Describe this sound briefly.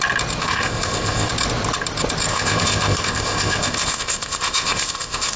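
Crackling and sizzling of low-voltage DC arcing: a wire lead fed from a 13.8 V, 23 A power supply short-circuits motherboard components, making a dense, irregular run of sparking clicks.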